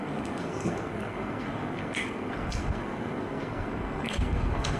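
Close-miked mouth sounds of a person chewing a mouthful of rice and fish: a few scattered wet clicks and smacks over a steady low hiss.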